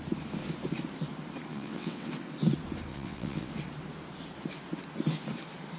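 Close handling noise from a spinning rod and reel being worked to retrieve a lure: irregular soft knocks and rustling, with a few sharper knocks, the loudest about two and a half seconds in.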